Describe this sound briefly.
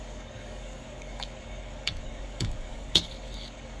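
Kitchen handling sounds: a few sharp clicks and knocks from a plastic squeeze bottle and a saucepan over a steady electrical hum.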